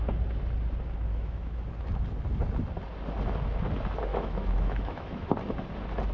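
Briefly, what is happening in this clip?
Wind buffeting the microphone as a steady low rumble and rushing hiss.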